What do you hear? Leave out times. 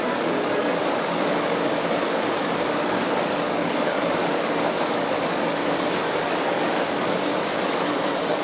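500 series Shinkansen pulling out of the station: a steady, loud rush of train running noise with a faint motor hum, no clear peaks.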